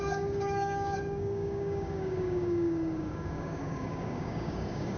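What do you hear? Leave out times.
CNC router spindle whining at a steady pitch while the bit cuts through timber in rough, noisy passes.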